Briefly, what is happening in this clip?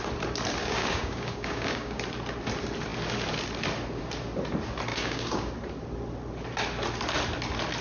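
Irregular crinkling and crackling handling noises, a run of small uneven clicks and rustles.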